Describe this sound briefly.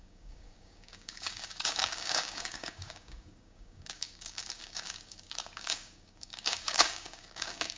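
Foil Panini Prizm Football card packs being handled and torn open by hand, the foil wrappers crinkling and ripping in irregular bursts.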